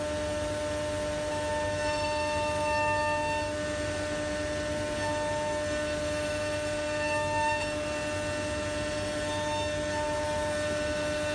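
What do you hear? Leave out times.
Holztek CNC door hinge-boring and lock-mortising machine's router spindle cutting into the edge of a wooden door leaf: a steady whine of several held tones, with a higher tone coming and going as the cutter works.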